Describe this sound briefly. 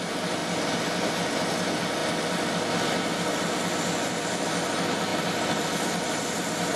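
Metal lathe running while a strip of emery cloth is held against the spinning Morse taper shank, a rubbing hiss over the steady hum and whine of the motor and drive.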